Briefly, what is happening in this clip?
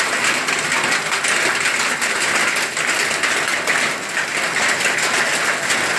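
Hailstones pelting down, a dense, steady clatter of countless small impacts on corrugated metal roofing and the ground.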